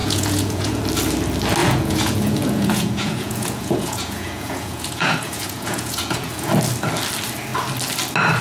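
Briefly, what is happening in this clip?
Zucchini bread batter being mixed by hand in a glass bowl: soft stirring and handling of the flour and wet mix, with occasional sharp knocks and clinks against the glass.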